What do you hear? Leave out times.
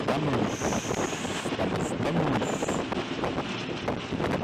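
Loud steady rush of wind on the microphone, with road and engine noise from inside a moving bus at highway speed.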